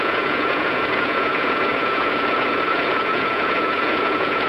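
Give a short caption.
Steady whirring road and running noise from a bicycle in motion, picked up by a camera fixed to the bike, with a constant high whine laid over it.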